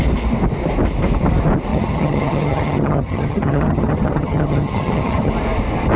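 Black Diamond Express passenger train running between stations: a steady rumble of the moving coaches with irregular wheel clatter over the rails.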